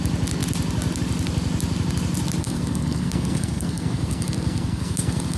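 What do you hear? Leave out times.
Wood campfire burning, with sharp crackles and pops at irregular intervals over a steady low rumble.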